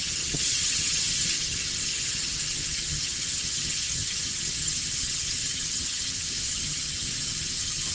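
Compressed air hissing steadily out of a pickup's rear air helper bags through the compressor kit's small release valve as the bags are deflated and the truck lets down.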